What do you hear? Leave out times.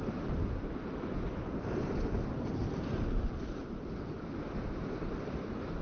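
Ocean surf washing and breaking against jetty rocks, with wind buffeting the microphone.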